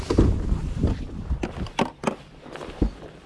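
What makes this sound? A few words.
knocks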